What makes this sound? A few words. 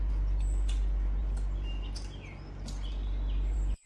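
birds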